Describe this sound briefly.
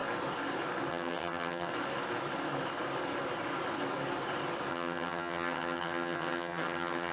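Blendtec Designer 725 blender running its pre-programmed Smoothie cycle, the motor spinning a WildSide+ jar of liquid in a steady, even drone with a swirling wash.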